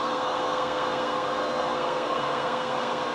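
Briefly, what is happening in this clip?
Metal lathe running steadily, turning a camshaft while its journal is checked for runout: an even motor hum and whine with several held tones over a hiss.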